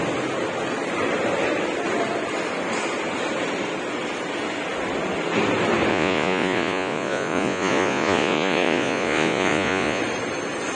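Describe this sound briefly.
Steady, loud rushing din of a large railway workshop hall, with no distinct machine rhythm or tone, swelling slightly now and then.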